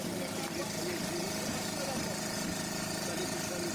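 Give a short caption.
An engine running steadily at constant speed, with people's voices in the background.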